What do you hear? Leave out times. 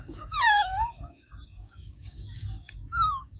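A cat meowing over and over.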